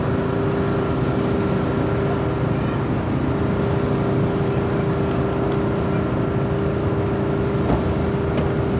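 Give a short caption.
Steady engine-like hum.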